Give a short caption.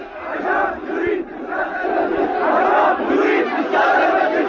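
A large crowd of worshippers chanting loudly together in unison, many voices massed into one continuous, pulsing chant.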